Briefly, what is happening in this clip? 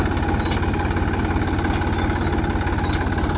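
Tractor engine running steadily while towing a plastic-mulch laying machine over the beds.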